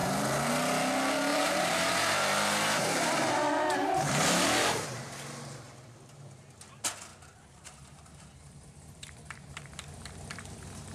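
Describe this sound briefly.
Pickup truck engine revving hard as the truck accelerates.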